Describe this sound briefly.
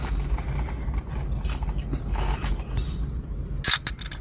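A man chewing a mouthful of doner kebab, soft irregular eating sounds.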